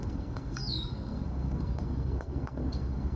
Trihydro industrial site, Lockport, IL, USA - Photographing geo-engineering along Illinois Canal
Just downstream from the asian carp electrified fence, an experimental barrier to keep the invading Asian Carp from reaching the Lake Michigan. Trihydro Corp. is assisting the Army Corps of Engineers in ongoing dredging and engineering operations, morphing these waterways beyond recognition.